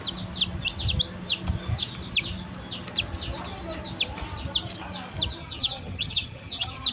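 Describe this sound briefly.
Newly hatched chicken chicks peeping.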